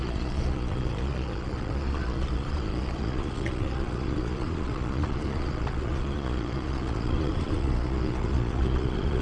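Steady low rumble of street traffic in an outdoor city setting, with faint voices in the background.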